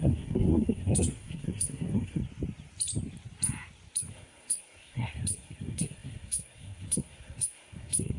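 Wind buffeting the microphone in uneven low gusts. Over it comes a faint, very high ticking about twice a second, and a few short bird calls.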